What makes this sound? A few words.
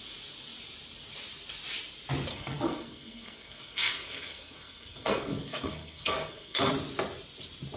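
spoon and pot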